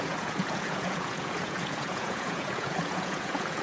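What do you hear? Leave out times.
Shallow creek water running steadily over rocks: an even, unbroken rush.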